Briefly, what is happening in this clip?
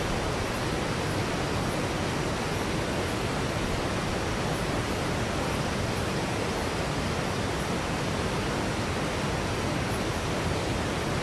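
River water rushing over rocks, a steady, even rush with no let-up.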